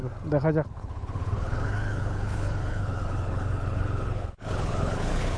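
KTM 390 Adventure's single-cylinder engine running steadily at low revs as the motorcycle rolls slowly to a stop. The sound cuts out suddenly for a moment about two-thirds of the way through.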